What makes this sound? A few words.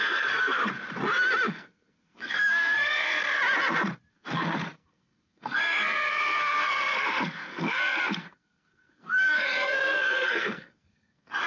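horse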